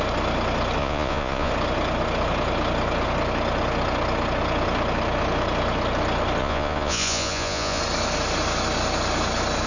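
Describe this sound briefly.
Heavy truck diesel engine idling steadily.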